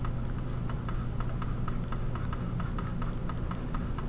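Rapid series of light computer mouse clicks, about five a second, as a brush is dabbed onto a layer mask, over a low steady hum.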